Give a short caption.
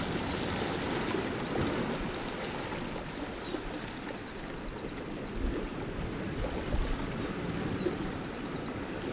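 Small sea waves washing in over a pebble and rock beach.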